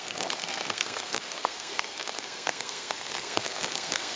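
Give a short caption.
Heavy rain pouring down, with many sharp taps of drops striking a plastic Ziploc bag over the camera.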